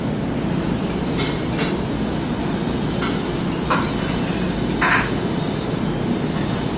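Steady low rumble of restaurant room noise, with about five short clinks of tableware scattered through it.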